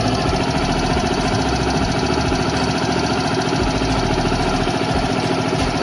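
Suzuki Burgman Street 125 scooter's single-cylinder four-stroke engine idling steadily, just after a change of engine and gear oil.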